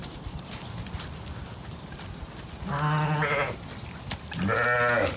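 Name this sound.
sheep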